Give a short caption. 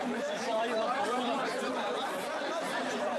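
Many people talking at once in a crowded room: overlapping, unintelligible chatter with no single voice standing out.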